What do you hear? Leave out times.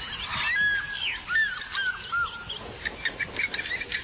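Birds calling.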